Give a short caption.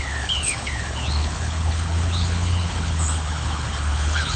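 Birds calling faintly.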